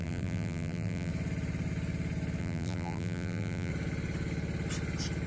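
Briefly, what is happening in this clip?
Transfer pump running steadily with a low, engine-like hum as it pushes sugar syrup through the feed hose into the hive feeders.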